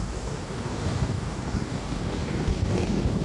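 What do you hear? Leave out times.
Fluffy makeup brushes stroking and rubbing the silicone ears of a binaural microphone: a soft, steady swishing with low rubbing thumps.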